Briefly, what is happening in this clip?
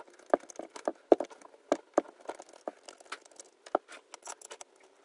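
Small metal parts and tools clicking, rattling and scraping at irregular intervals.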